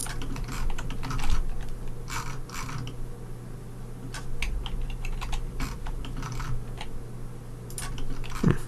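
Computer keyboard keystrokes in irregular, scattered clicks as shortcut keys are pressed, over a steady low hum.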